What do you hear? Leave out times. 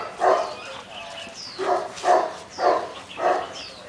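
A Siberian husky barking during rough play with another husky.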